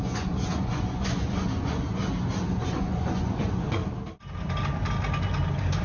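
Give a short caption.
Flywheel-driven mechanical power press running with a steady low drone as it shears steel bar stock into short pieces.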